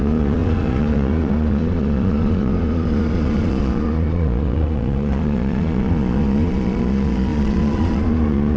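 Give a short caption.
Can-Am Renegade 800X ATV's V-twin engine running hard under throttle.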